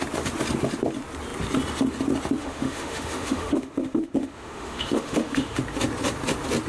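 Plantain pieces and breadcrumbs being shaken in a lidded plastic food container: quick, irregular thuds and rattles as the pieces tumble against the sides. This is the breading step, coating the plantains in crumbs, with a short break about four seconds in.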